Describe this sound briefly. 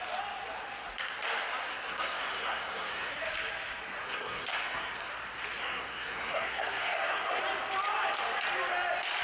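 Ice hockey play at a rink: sharp knocks and clacks of sticks, puck and boards.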